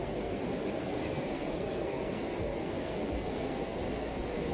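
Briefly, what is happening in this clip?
Water pouring over a concrete dam spillway and churning into the rough pool below: a deep, steady rush with no letup.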